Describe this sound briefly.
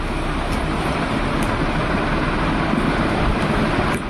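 Cardboard box being cut open and its flap lifted.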